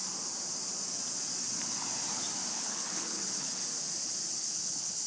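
Steady high-pitched insect chorus, unbroken throughout, over a low hum of road traffic that swells a little midway.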